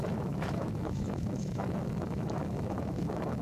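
Wind buffeting the camera microphone: a loud, steady low rumble that covers most other sound.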